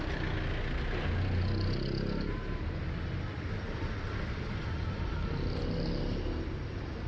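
Street traffic: a vehicle engine rumbling close by, loudest about one and a half seconds in, over a steady low traffic hum.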